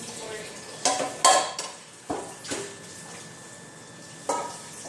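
Metal kitchenware clattering on the stovetop: about five sudden knocks with brief ringing over four seconds, the loudest about one and a half seconds in.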